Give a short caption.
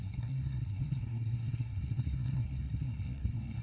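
Underwater scooter's motor and propeller running with a steady low drone, muffled underwater through the GoPro housing.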